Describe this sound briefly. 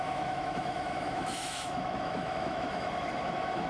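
Class 66 diesel locomotive 66207 with its two-stroke EMD V12 engine running as it moves slowly past, a steady high whine over a continuous rumble.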